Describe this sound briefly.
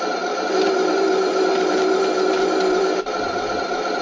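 Heng Long Challenger 2 RC tank's built-in sound unit playing its simulated engine running sound, a steady mechanical drone through the model's small speaker.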